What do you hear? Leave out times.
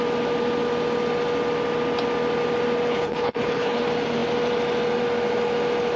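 Heavy-equipment diesel engine running steadily under hydraulic load.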